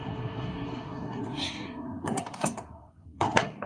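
Hands handling a glued strip of satin ribbon over a wooden table: a steady rustling hiss for about two seconds, then several short clicks and light knocks.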